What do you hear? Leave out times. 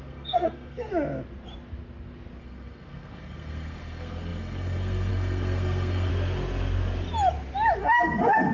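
Young Kangal dogs barking and whining.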